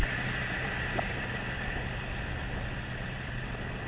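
Steam hissing steadily out of the Ninja Foodi Max's pressure release valve, opened to vent for a quick release of pressure after pressure cooking. One sharp click sounds just after the start.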